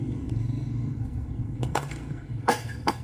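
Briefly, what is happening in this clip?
Sharp knocks of a leather cricket ball on bat and concrete practice pitch.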